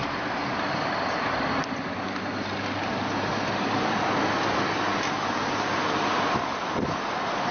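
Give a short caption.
Car road noise heard from inside the cabin while driving: a steady rush with a faint engine hum underneath.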